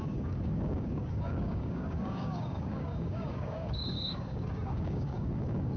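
Wind rumbling on the microphone over distant shouting voices of players and spectators at a football field, with a short, high referee's whistle blast about four seconds in.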